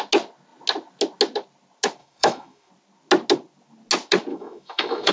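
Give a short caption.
Small magnetic balls clicking and snapping together as strips and blocks of them are pressed onto a panel.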